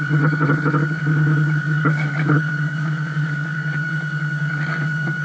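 Radio-controlled model boat's motor running steadily on board, a constant hum with a high whine over it. A few light clicks and knocks come in the first two seconds or so.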